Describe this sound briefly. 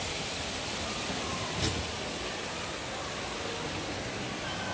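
Steady hiss of a busy shopping hall.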